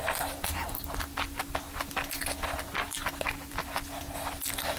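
Fingers tearing at sauce-coated fried chicken, close to the microphone: a string of irregular crackles and clicks, with a faint steady hum underneath.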